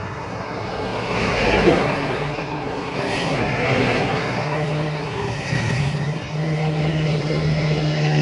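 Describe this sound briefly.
Road traffic at a bend: diesel trucks and motorcycles pass with a steady low engine drone.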